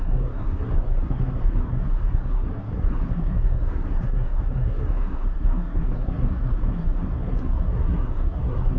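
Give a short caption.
Steady low road and engine rumble of a car being driven at speed, heard from inside the cabin.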